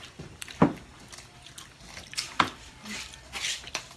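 Table sounds at a meal: a sharp knock about half a second in as a plastic cup is set down on the table, then a second knock about two seconds later, over faint low background noise.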